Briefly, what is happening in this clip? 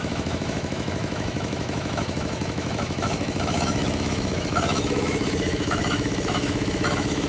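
Small Yanmar diesel engine running on its first test run after an overhaul to cure loss of compression from a leaking valve.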